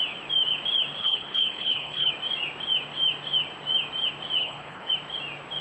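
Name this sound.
animal call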